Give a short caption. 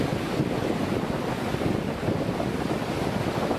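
The River Irwell in flood, fast water rushing and churning over a weir in a steady, unbroken noise.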